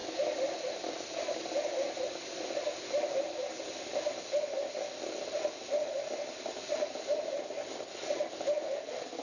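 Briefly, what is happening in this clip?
Toy RC robot stunt dog driving about on its mecanum wheels on a concrete floor: its small electric drive motors and the wheels' rollers run steadily with a whirring, rattling noise.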